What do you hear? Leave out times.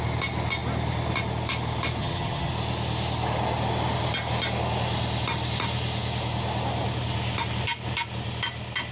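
Edited workshop sounds: a steady low engine hum.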